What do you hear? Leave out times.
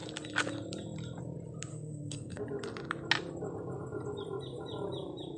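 Dry fallen palm fronds and twigs crunching and snapping underfoot.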